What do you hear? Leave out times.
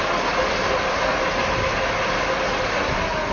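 A tractor and a self-unloading forage wagon run steadily while the wagon discharges chopped grass onto a silage heap. The engine and the unloading gear make a continuous mechanical clatter with a faint steady hum.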